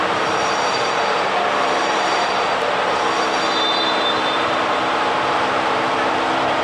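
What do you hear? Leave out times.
Ambience of an indoor football hall: a constant rushing noise with a steady hum, and distant voices of players and spectators.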